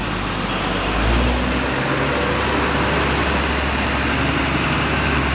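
Mitsubishi Fuso tank truck's diesel engine pulling uphill round a hairpin bend: a low, steady drone that grows louder as the truck comes closer, with a change in its note about one and a half seconds in.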